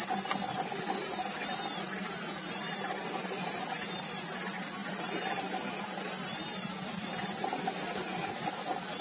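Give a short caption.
Steady high-pitched insect chorus, a continuous buzzing drone from the roadside vegetation.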